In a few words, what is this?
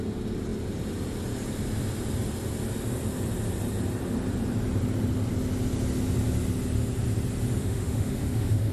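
car wash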